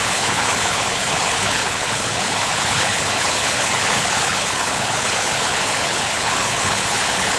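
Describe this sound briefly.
River water pouring over a low weir and rushing white through concrete blocks, a loud, steady rush of water.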